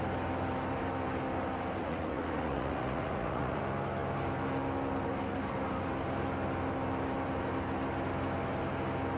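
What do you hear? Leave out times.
Paramotor engine and propeller running steadily at cruising power in flight, a loud even drone.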